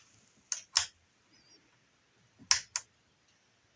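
Sharp clicks in two pairs, about a quarter second apart within each pair, as the power button of a Topshak NPS3010W bench DC power supply is pressed and the unit switches on.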